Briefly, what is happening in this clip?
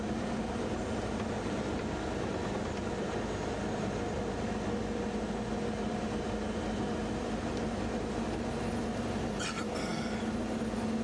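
Steady, loud cabin noise inside a moving military vehicle: engine and drivetrain running with a constant low drone over road rumble.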